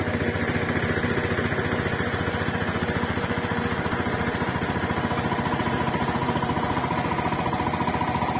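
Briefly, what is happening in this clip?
Small engine of a walk-behind power tiller running steadily with a knocking, rattling note.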